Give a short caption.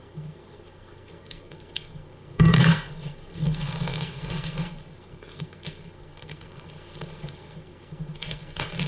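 Plant shipping packaging being torn open and crinkled by hand as a potted plant is unwrapped.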